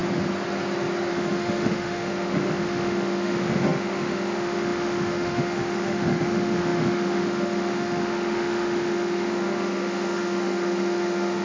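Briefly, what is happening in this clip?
Heavy crane machinery running during a lift, with a steady low hum.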